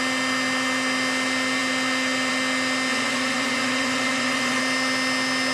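Electric heat gun running steadily, a constant fan whir with an even hiss of blown air. It is heating a freshly painted jig head to cook the paint on.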